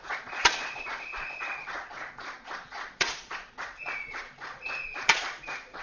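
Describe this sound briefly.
Audience clapping along in a steady rhythm in a large hall. A few louder sharp cracks of air rifle shots cut through.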